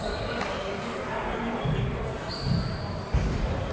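Busy table tennis hall: background chatter with scattered clicks of celluloid-type table tennis balls bouncing on tables and bats from the many matches, and one sharp, louder ball click on the near table a little over three seconds in.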